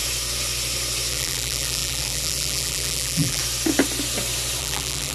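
Steady background hiss over a low electrical hum, with a spoon faintly mixing a crab-stick and mayonnaise filling in a bowl. A brief murmur of voice comes about three and a half seconds in.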